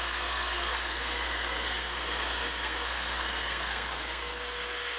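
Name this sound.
power tool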